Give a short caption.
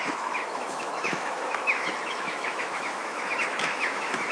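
Near-quiet forest with faint, rapid small-bird chirps and a few soft knocks.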